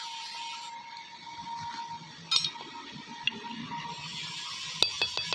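Hammer striking a steel ferrule onto a wooden handle: a few separate metallic hits, then a quick run of about eight light, ringing taps near the end.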